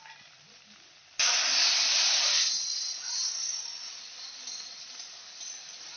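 Chopped tomatoes frying in hot oil in a metal kadai break into a sudden loud sizzle about a second in, which fades over the next few seconds. Near the end a metal spatula scrapes the pan about four times as the tomatoes are stirred.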